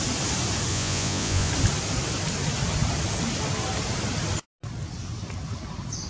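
Steady, even hiss of outdoor background noise, cut off by a brief dropout. After the dropout a quieter background follows, with a short high chirp about five and a half seconds in.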